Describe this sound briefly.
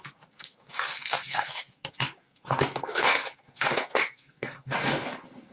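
A 2015-16 Upper Deck Contours hockey card box being opened, with a run of cardboard rustling, tearing and crinkling as the foil packs are pulled out.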